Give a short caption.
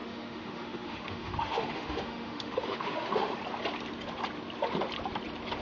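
Water splashing and sloshing in a plastic tub as a dog paws and moves around in it.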